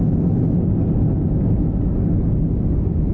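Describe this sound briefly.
Steady, loud low rumble of an airliner's engines and airflow, with a few even low hums running through it.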